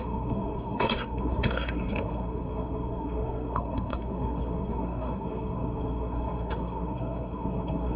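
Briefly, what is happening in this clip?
Metal spoon clinking and scraping against a plate as food is scooped up, in scattered sharp clicks with long gaps between them. A faint steady hum sits underneath.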